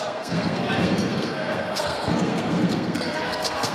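Basketball game in an indoor arena: steady crowd noise, with the ball bouncing on the hardwood court in short sharp knocks throughout.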